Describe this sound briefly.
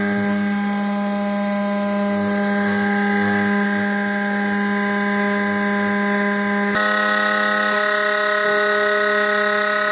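Snapmaker CNC spindle running at steady speed with a whine, milling isolation traces through the copper of a copper-clad circuit board.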